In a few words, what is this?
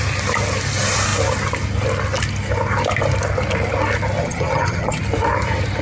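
pouring and stirring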